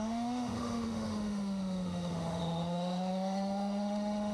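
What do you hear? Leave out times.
2009 Yamaha R6's inline-four engine heard from the rider's seat, its pitch rising and falling several times as the bike accelerates and slows.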